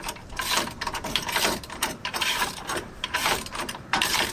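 Socket ratchet wrench clicking in quick runs of strokes with short pauses between, as nuts are tightened onto the mounting bolts.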